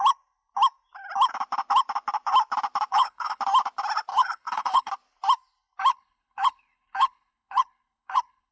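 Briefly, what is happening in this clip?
White-breasted waterhen calling.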